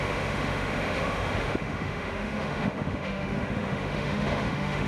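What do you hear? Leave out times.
New Holland TC33D compact tractor's diesel engine running steadily as the tractor is driven about.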